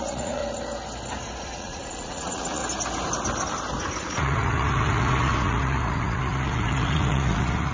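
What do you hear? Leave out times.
Diesel engines of earthmoving machines, a mini bulldozer and dump truck, running steadily under work. The sound shifts abruptly a few times.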